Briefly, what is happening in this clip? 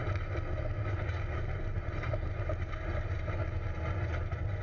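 Peugeot 207 rally car driven hard on a dirt road, heard from inside the cabin: the engine runs steadily under load, its pitch rising and falling gently, over a constant low rumble of tyres and chassis on the gravel.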